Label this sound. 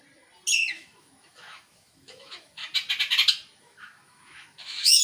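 shrike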